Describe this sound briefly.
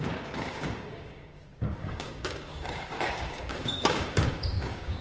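Squash rally.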